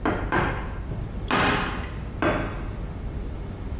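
Four sharp glass clinks with short ringing tails, the third loudest: a glass conical flask knocking against the burette tip and white tile as it is swirled during dropwise titration.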